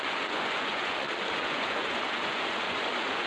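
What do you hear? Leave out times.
Shallow river rushing over rocks in small rapids: a steady, unbroken rush of water.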